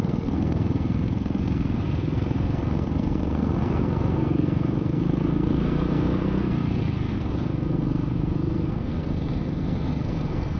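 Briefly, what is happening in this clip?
Motorcycle engine running steadily while riding along a road.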